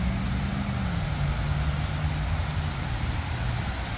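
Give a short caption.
City street traffic on rain-wet roads: a steady wash of tyre and engine noise.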